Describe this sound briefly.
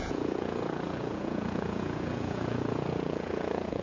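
Helicopter turbines and rotors running.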